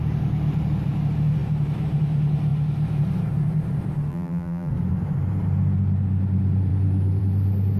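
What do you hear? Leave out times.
Cummins 5.9 diesel engine of a Dodge Ram pickup, heard from inside the cab while driving, with a steady low engine note that shifts in pitch several times as engine speed changes.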